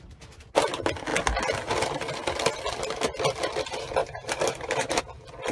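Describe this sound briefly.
A sheet of brown paper crinkling and rustling as it is folded and pressed down over the mouth of a glass jar.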